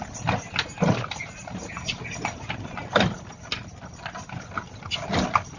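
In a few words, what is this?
horse hooves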